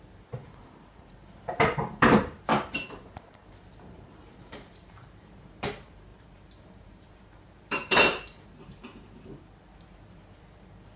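Cockatoo clattering a wooden ring against its stainless-steel food and water bowls, trying to dunk the ring in the water. The sound is bursts of metallic clanking: a cluster about two seconds in, a single knock near the middle, and the loudest cluster about eight seconds in.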